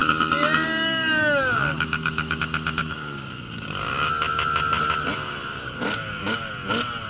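Two-stroke dirt bike engine revved up and allowed to fall back to a steady idle. Near the end comes a run of quick throttle blips.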